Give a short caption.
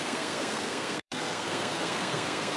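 Steady rushing of a shallow flowing stream.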